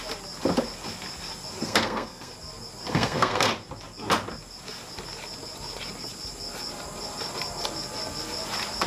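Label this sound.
plastic box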